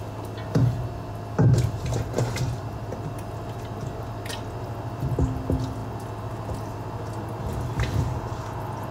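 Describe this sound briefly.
Raw marinated chicken being squeezed and turned by hand in a stainless steel bowl: wet squelching with irregular soft knocks of meat against the bowl, over a steady faint hum.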